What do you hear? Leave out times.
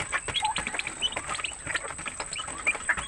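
Turkey poults peeping and a turkey hen clucking as the brood feeds on grain: many short, high calls come one after another, with a few sharp knocks.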